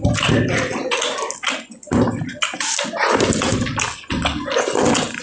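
Wet, irregular squelching and smacking of bare hands mashing rice into chicken curry on steel plates, together with open-mouthed chewing.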